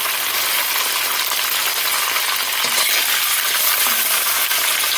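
Chicken breast pieces sizzling steadily as they shallow-fry in hot oil in a cast iron karahi, near the end of frying. A metal spoon turning and lifting the pieces knocks lightly against the pan about three seconds in.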